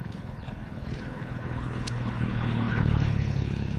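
A motorcycle engine running, growing louder about halfway through, with a single sharp click about two seconds in.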